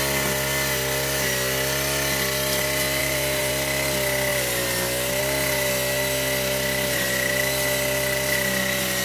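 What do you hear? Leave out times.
Small engine of a grass cutter (brush cutter) running steadily at working speed.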